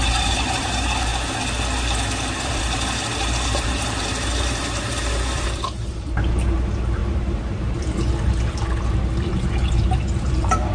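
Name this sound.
water tap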